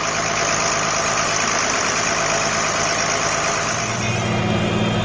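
Tractor engine running steadily while driving a Jay Lor vertical feed mixer wagon that churns and grinds a load of hay, grain and water. About four seconds in, a steady low engine hum comes up louder.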